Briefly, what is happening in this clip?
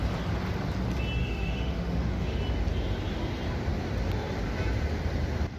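Steady rush of rain, floodwater and traffic driving through water on a flooded road, with short vehicle horn honks several times.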